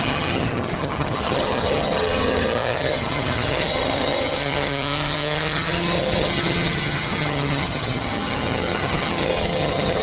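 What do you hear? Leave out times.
Stock Honda CR125 125cc two-stroke single in a shifter kart, heard onboard at racing speed. It revs up again and again, the pitch climbing and stepping with each gear change.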